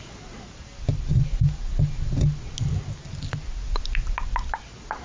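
Close-miked ASMR mouth sounds and microphone handling: soft low thumps and rubbing in the first half, then a quick run of sharp wet clicks.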